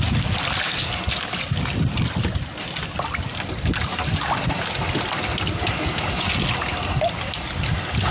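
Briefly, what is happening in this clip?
Gusting wind buffeting the microphone over the wash of sea water around a small outrigger boat, with scattered rustles and knocks as a nylon gill net is pulled aboard by hand.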